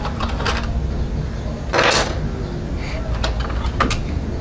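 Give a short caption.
Small, scattered clicks and taps of model car parts being handled and pried loose.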